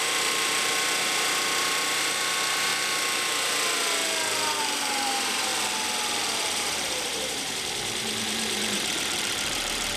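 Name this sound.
car engine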